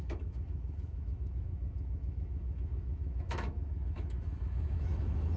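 Old Volkswagen's engine running, heard as a steady low rumble from inside the cabin, with a sharp clack about three and a half seconds in.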